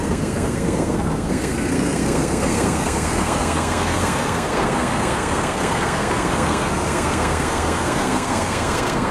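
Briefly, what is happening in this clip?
A Bajaj Pulsar 220F's single-cylinder engine running under a steady rush of wind noise as the motorcycle rides along.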